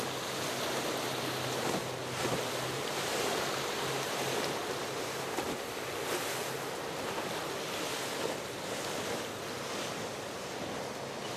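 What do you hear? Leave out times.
Surf and wind buffeting the microphone, with boat engines running steadily underneath.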